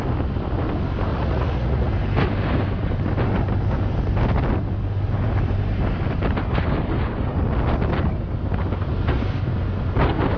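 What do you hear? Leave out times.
Wind buffeting the microphone over the steady low drone of a Honda Click 125i scooter's single-cylinder engine, ridden at road speed, with frequent short gusts of wind noise.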